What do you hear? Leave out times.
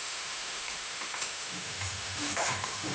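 Frying sizzle from a hot pan of tomato-onion masala as wet puffed rice is tipped in from a sieve and stirred with a spatula. A steady hiss runs throughout.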